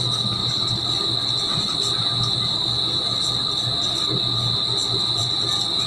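Crickets trilling steadily at one high pitch, with faint scratches of a marker pen writing on paper.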